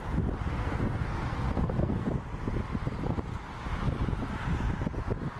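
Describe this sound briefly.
Strong, gusty storm wind buffeting the microphone with a loud, fluttering low rumble. Over it runs a rushing hiss that swells and fades with the gusts.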